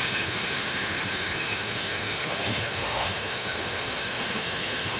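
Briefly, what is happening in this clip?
T 36 band sawmill running and ripping sengon (albizia) logs lengthwise.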